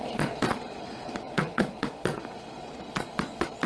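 An aluminium cake tin filled with fruit cake batter is knocked down against a tiled floor about ten times, in quick groups of two, four and four. This settles and levels the batter in the tin.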